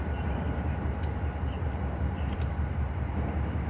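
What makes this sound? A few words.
diesel locomotive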